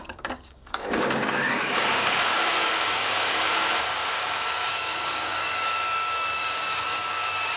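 Clicks at a table saw's switch, then the saw starting about a second in: its motor winds up with a rising whine and then runs loud and steady at full speed while 9mm plywood is fed through to be ripped into strips.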